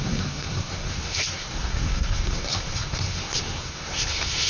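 Scattered light clicks and a couple of short rustles of a trading card and plastic binder pages being handled, over a steady low hum.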